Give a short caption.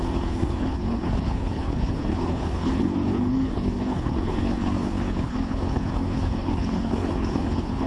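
Engine of an off-road machine being ridden through dune sand at sustained revs, its pitch rising and dipping again and again with the throttle. A steady rush of wind runs under it.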